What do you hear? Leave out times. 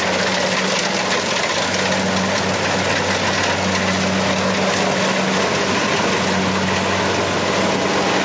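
Kubota rice combine harvester running while it cuts and threshes rice: the diesel engine's steady hum under a continuous wash of machinery noise.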